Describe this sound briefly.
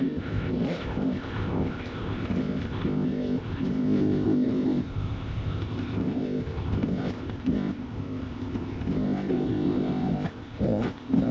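Off-road motorcycle engine revving hard, its pitch rising and falling again and again as the throttle opens and shuts, with short drops in level. Sharp knocks and clatter from the bike over the trail come through again and again.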